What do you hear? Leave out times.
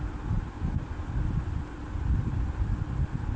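Steady room-fan-like air noise with a faint hum, and an uneven low rumble of moving air on the microphone.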